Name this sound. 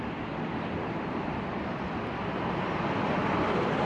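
ambient noise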